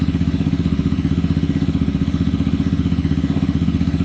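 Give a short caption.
Lexmoto Tempest GT 125's single-cylinder four-stroke engine idling on its stand while it warms up.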